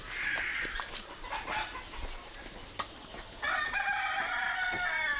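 Free-range desi chickens clucking, and a rooster crows once, a long call of nearly two seconds starting about two-thirds of the way in.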